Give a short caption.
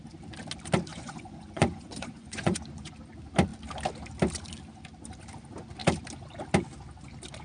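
Water lapping against a small wooden outrigger canoe.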